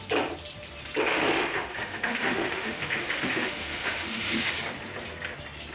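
Live crawfish and the water running off them pouring from a perforated aluminium boil basket into a plastic ice chest. The noisy, watery pour lasts about three seconds, starting about a second in, with a brief burst of sound just before it.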